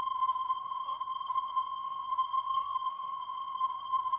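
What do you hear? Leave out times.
Steady 1 kHz line-up tone of the kind that goes with SMPTE colour bars, a single unbroken pitch held loud and unchanging.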